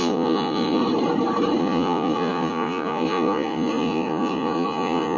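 Outdoor ambience from the soundtrack of news footage of a swamp sinkhole, played back over a video call: a steady, rough rushing-and-scraping noise with a faint hum in it.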